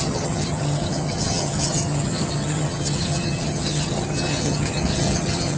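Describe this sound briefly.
Steady low drone of a ship's engines with a constant rushing noise over it.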